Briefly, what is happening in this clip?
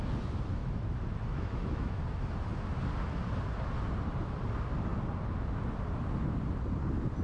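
Car driving along a city road: a steady low rumble of road and wind noise.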